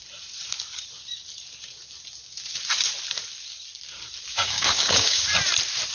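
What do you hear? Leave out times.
A wild boar caught in a trap lunges and thrashes through dry leaves and brush: rustling and crashing.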